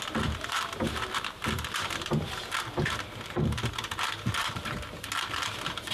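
A 3x3 Rubik's cube being turned quickly by hand: a run of irregular plastic clicks and rattles, several a second, as its layers are twisted.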